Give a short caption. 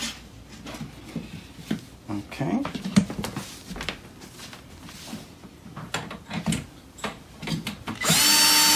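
Scattered small clicks and knocks of wooden parts being handled.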